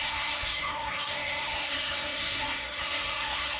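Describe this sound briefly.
Small electric motor of a toy-grade RC speedboat whining steadily as the boat runs.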